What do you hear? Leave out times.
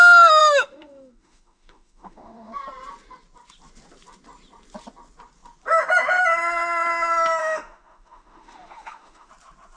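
Roosters crowing one after another.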